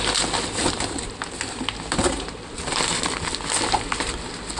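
A clear plastic bag of dry, crumbly dog food crinkling and rustling as it is handled and pulled out of a cardboard box, with a scatter of short crackles.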